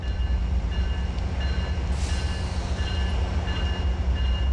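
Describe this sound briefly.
Amtrak P42DC diesel locomotive running as it pulls slowly in, its engine a steady low drone.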